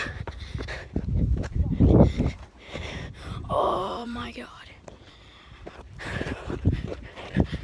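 Hushed, indistinct voices and whispering, over crunching and rustling from someone walking across loose dirt and rock with a handheld phone.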